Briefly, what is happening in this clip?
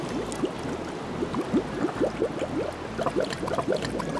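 Shallow seawater sloshing and gurgling around a small toy fishing net as it is swept through the water: a dense run of little bubbling plops.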